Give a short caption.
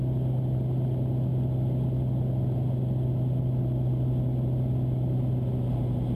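Light-sport aircraft engine and propeller droning steadily in flight, heard from inside the cockpit.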